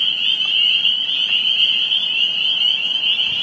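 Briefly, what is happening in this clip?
Dense chorus of frogs, a steady high-pitched trilling that runs without a break.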